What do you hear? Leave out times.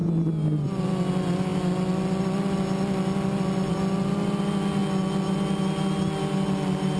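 DJI Phantom 2 quadcopter's motors and propellers buzzing steadily, as heard by the camera riding on the drone itself.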